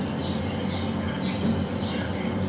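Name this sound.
chirping animal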